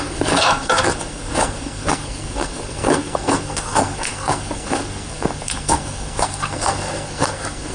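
A person chewing a mouthful of crunchy raw vegetable close to the microphone: soft, irregular crunches about two or three a second, thinning out later on. There is a quick run of light clicks near the end.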